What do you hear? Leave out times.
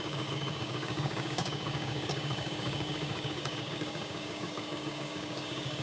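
Electric hand mixer running steadily, its twin wire beaters whisking egg yolks and melted butter as milk is poured in. A few sharp clicks stand out over the motor.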